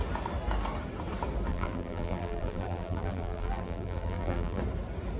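Horses' hooves clattering on an asphalt street as a group of riders gallops past with a bull running among them, with crowd voices around.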